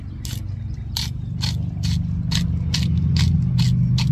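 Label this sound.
spice mill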